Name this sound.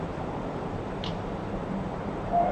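train horn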